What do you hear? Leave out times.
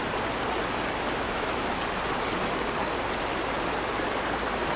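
Rocky mountain stream running over boulders and shallow riffles: a steady rush of water.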